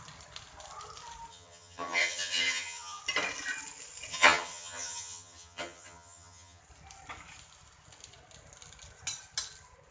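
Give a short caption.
Surmai (kingfish) slices sizzling in oil on a flat tawa, with a utensil knocking and scraping on the pan as the fried pieces are lifted off.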